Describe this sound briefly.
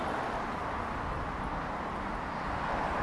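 City street traffic: a steady wash of road noise.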